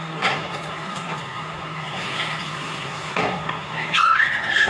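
A metal cake tin clinking twice on a wire oven rack as it is slid into the oven, over a steady low hum that stops just before the end. A brief high-pitched sound comes near the end.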